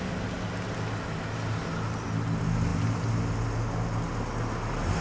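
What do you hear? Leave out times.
A car engine running as the car drives, with road noise.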